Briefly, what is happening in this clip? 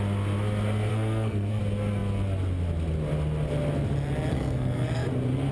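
Euro Rod oval racing car's engine heard from inside the car, running hard under racing load.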